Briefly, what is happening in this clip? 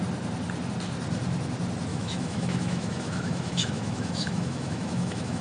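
Coloured pencil shading on paper, a soft steady scratchy rubbing over a low steady hum.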